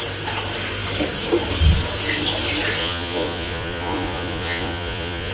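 Kitchen tap running into the sink with a steady hiss while a cloth is wetted under it. A low thump about one and a half seconds in.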